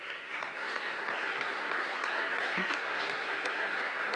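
Audience applauding, rising over the first second and then holding steady.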